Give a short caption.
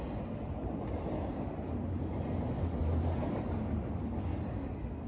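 Double-stack intermodal well cars rolling past close by: a steady loud rumble and rattle of steel wheels on the rails, with a few short clicks as wheelsets pass.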